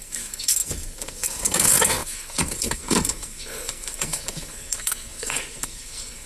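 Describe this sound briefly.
Keys jangling and clicking as the key goes into the ignition of a Daihatsu Charade.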